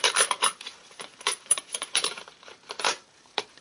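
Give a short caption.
Plastic clicks and clatter from a Memorex portable cassette player as a cassette goes in, the door is snapped shut and its controls are pressed: a run of sharp clicks.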